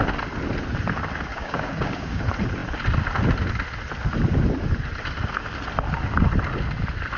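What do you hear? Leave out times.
Wind buffeting the microphone, with a continuous rumble and surging low gusts over a steady rushing haze and scattered small ticks, as from riding along at speed.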